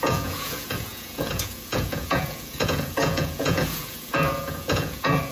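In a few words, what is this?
stirring pot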